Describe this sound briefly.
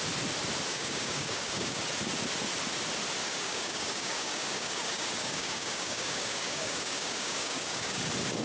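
Tumpak Sewu's tall curtain of waterfalls, a steady rush of falling water and spray.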